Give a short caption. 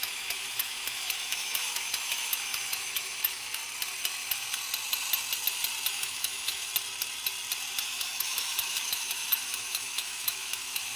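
A few separate clicks.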